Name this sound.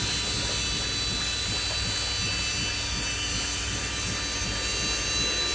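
machine hum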